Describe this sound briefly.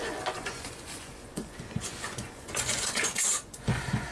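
Light clicks and clatter of a stitched piece of card being handled after machine sewing.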